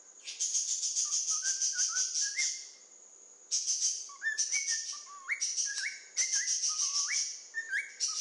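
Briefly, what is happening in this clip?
Cockatiel singing: a few short chirps.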